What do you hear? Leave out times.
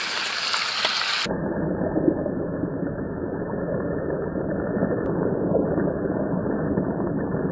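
Sizzling and crackling from meat frying in cast-iron skillets over a campfire.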